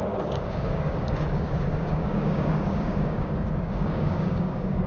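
Steady low rumble of vehicle traffic crossing the bridge overhead, with a few light clicks near the start.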